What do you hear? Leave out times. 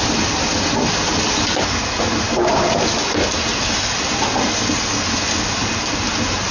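Burgers and sausages sizzling on a barbecue grill over wood embers: a steady hiss with scattered clicks and knocks.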